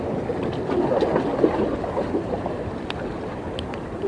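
Wind on the microphone and choppy sea washing against the rocks: a steady rushing noise, with a few faint ticks.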